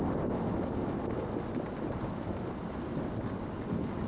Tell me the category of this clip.
Sound effects > Natural elements and explosions